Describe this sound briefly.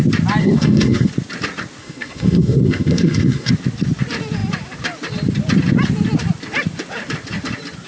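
Young Holstein cattle bawling.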